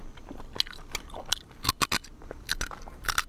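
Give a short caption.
Close-miked eating sounds: lip smacks, sucking and chewing as meat is pulled from spicy braised shellfish by hand, with many sharp, irregular clicks.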